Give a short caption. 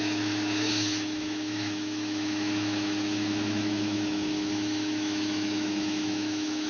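Pressure washer running with a steady hum and the hiss of its wand spraying water.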